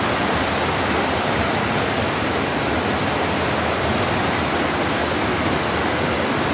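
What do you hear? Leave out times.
A fast river rushing over rocks and boulders: a steady, even roar of water.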